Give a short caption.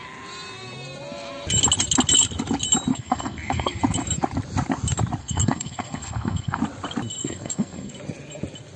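A flock of sheep and goats bleating.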